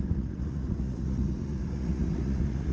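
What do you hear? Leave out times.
Racing kart engine heard on board at race pace, its pitch climbing on the straights and dropping sharply several times as the driver lifts for corners.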